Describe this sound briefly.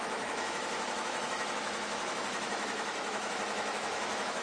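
SWF multi-head commercial embroidery machine stitching: a steady, rapid mechanical clatter of the needle heads running.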